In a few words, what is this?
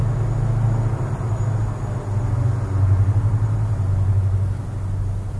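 rumble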